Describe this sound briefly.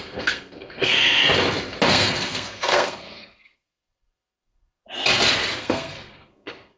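Irregular metal clattering, knocking and scraping inside a clothes dryer cabinet as a nut driver is worked against the sheet metal while trying to line up a screw.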